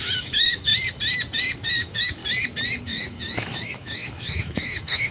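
Gelatik batu (cinereous tit) calls played from a mobile phone as a trapping lure: a fast, very regular series of short high chirping notes, about three to four a second, that starts abruptly.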